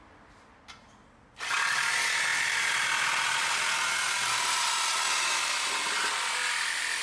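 Cordless DeWalt reciprocating saw cutting through a metal exhaust pipe to take out the muffler for a muffler delete. It is loud and steady, starting about one and a half seconds in and running for about six seconds, with a short click just before.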